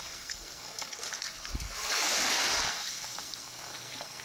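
Small waves washing against the rocky shore: a steady wash with one louder surge of water about two seconds in.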